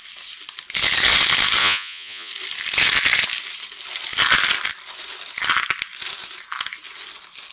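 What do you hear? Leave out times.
Dry, brittle soap slices stacked in a spiral being crushed between the hands, giving dense crackling crunches as they snap into shards. The sound comes in several squeezes, and the first two are the loudest.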